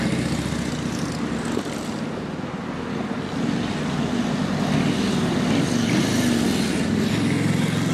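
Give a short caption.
Engines of WWII military vehicles, a jeep among them, running as they drive past.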